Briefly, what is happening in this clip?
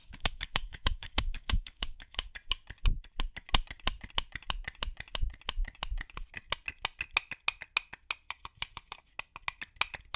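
Office pins being handled in their box: a dense stream of tiny metallic clicks and ticks.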